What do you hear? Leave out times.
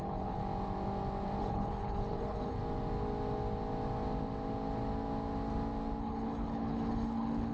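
Renault Mégane RS's 1.8 TCe turbocharged four-cylinder at full-throttle acceleration, heard from inside the car: the engine note climbs in each gear and drops sharply at each of four upshifts.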